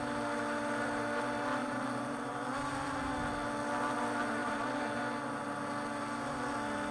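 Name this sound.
drone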